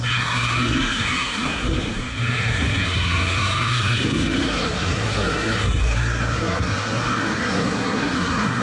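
DeWalt electric polisher running against a boat's fibreglass gel coat, its motor whine gliding up in pitch about one and a half seconds in and then wavering as it is worked under load. A low bump about five and a half seconds in.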